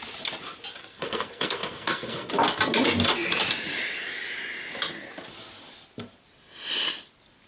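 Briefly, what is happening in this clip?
Plastic RC buggy body shell being handled and fitted onto a 1/8 buggy chassis.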